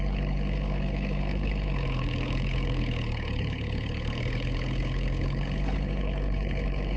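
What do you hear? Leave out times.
Bobcat skid-steer loader's engine running steadily while it works a backhoe attachment. The engine note sags briefly several times as the hydraulics load it, and a faint high whine comes and goes over it.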